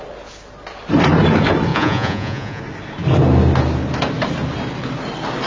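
Sounds of a scuffle: a heavy thud about half a second in, then a second, heavier thud a couple of seconds later, each trailing off slowly with rough scraping.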